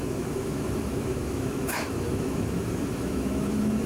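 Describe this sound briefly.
Siemens Desiro Class 350 electric multiple unit pulling away from a station, heard from inside the carriage.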